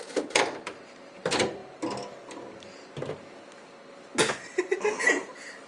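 Wire refrigerator shelves being handled and pulled out, clinking and knocking against the fridge's plastic liner in a series of separate sharp clatters, busiest near the end.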